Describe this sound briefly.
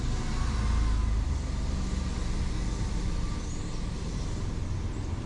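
Mercedes-Benz Actros truck's diesel engine running as heard inside the cab while driving slowly, a low steady drone.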